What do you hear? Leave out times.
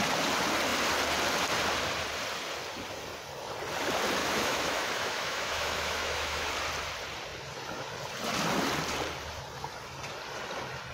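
Small waves lapping on a sandy shore.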